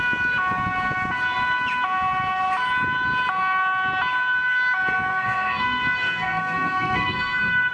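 Ambulance two-tone siren wailing as the ambulance approaches, switching between a high and a low note about every 0.7 seconds.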